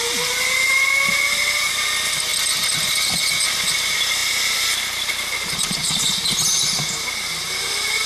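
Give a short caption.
Go-kart motor whining as the kart laps a track.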